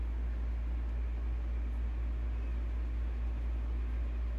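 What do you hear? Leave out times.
Steady low hum under an even hiss of background noise, with no clear events.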